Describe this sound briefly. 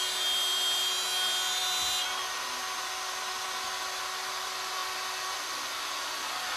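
Router on a Legacy Ornamental Mill CNC, fitted with a two-flute straight cutter, running with a steady hum while milling a wooden leg blank.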